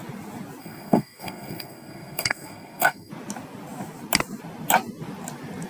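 Computer mouse clicking: several sharp, isolated clicks at irregular intervals, one of them a quick double click.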